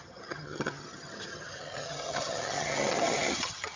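Skateboard wheels rolling on concrete, growing louder, then a sharp pop a little over two and a half seconds in. A quick run of hard clacks follows as the board strikes and clatters.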